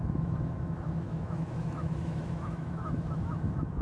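Steady low engine drone from a passing bulk cargo ship, with wind rushing on the microphone. Faint short bird calls repeat over it, and a single sharp knock comes just before the end.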